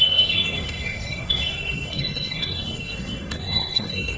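Tubular wind chime struck and ringing sweetly: a loud cluster of clear high tones at the start, with more tubes chiming now and then as it swings and the ringing fades.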